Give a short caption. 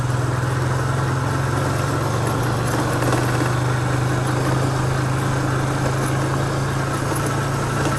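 Small motorcycle engine running steadily under way on a gravel road.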